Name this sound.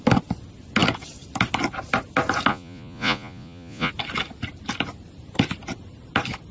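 slime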